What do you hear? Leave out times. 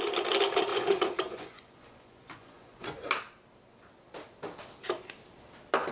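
Baitcasting reel cranked briefly.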